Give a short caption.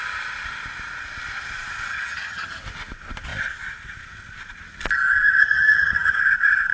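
A steady, high-pitched mechanical whine from an ATV stuck in a mud hole.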